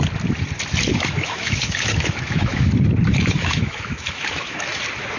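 Wind buffeting the microphone in gusts, with irregular splashing of footsteps wading through shallow seawater.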